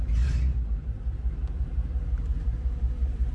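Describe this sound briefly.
1964 Chevrolet Impala's engine idling.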